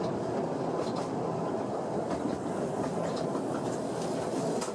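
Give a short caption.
Narrow-gauge train heard from an open car while running along the track: a steady rumble of wheels on rail with scattered clicks and clatter and a faint low hum that comes and goes.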